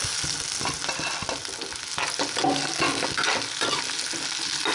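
Chopped onion frying in hot oil in a kadhai with a steady sizzle, while a spatula stirs the mixture and scrapes and knocks against the pan again and again.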